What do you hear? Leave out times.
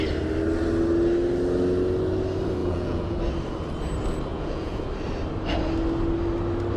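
Riding noise from an e-bike moving at speed: wind rushing over the microphone and tyre and road noise.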